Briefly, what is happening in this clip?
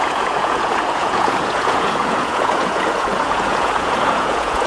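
A small, shallow stream running over stones in a riffle: a steady sound of flowing water.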